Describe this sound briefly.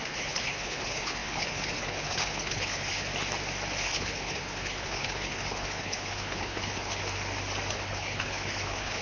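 Steady rain falling, with faint scattered drop ticks and a low steady hum underneath.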